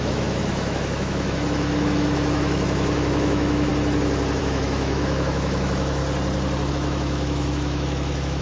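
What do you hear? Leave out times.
Kubota F3080 front mower's diesel engine running steadily at idle.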